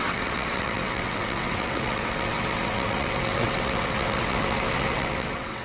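Scania K410iB bus engine idling steadily, a low mechanical hum with a few faint steady tones, fading out near the end.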